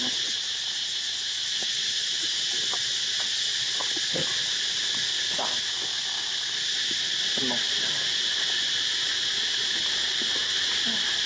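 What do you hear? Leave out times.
Steady, high-pitched drone of insects that does not let up, with a few brief, faint sounds scattered through it.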